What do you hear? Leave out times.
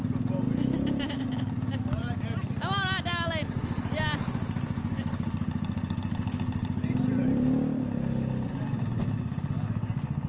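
Two-stroke scooter engine idling steadily close by.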